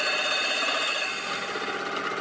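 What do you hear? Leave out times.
Crash cymbal spinning on a lathe while a hand-held cutting tool scrapes its rough grinder-cut edge: a harsh metallic scraping with the cymbal ringing in steady high tones.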